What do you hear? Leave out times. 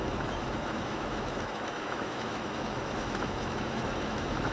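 Steady in-cabin road noise of a 1998 Toyota 4Runner driving on a wet road in the rain: tyres hissing on the wet surface, with rain on the body and the engine running underneath.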